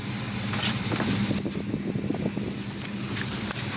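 Steady hum and air noise inside an airliner cabin parked at the gate during boarding, a constant low drone with a few light knocks and rustles of passengers settling in.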